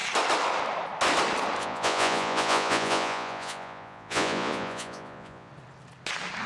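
Gunfire from several guns at once: a handgun fired close by and shotguns down the line, about eight shots at irregular intervals, each followed by a long echoing tail.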